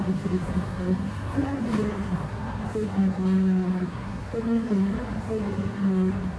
fan, trang airport
(zoom h2, binaural)
จังหวัดตรัง, ราชอาณาจักรไทย, March 2013